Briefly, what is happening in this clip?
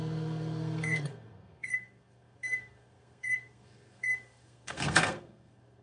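Panasonic 1200-watt microwave oven.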